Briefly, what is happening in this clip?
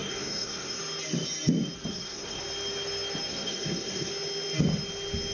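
Cordless angle grinder spinning at speed with a steady high whine, its disc cutting through plastic packing straps with a few brief sharp snaps.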